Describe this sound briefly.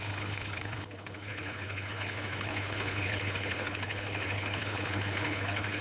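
Metalworking lathe running, its motor giving a steady hum while a cutting tool turns down a metal shaft.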